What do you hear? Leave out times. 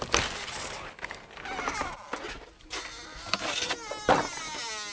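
Tools and small parts clattering and knocking as someone rummages about a workbench.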